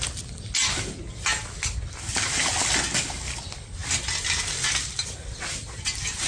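A long-handled metal digging tool striking and scraping dirt and scattered debris, giving irregular sharp knocks and clinks, the loudest about a second in.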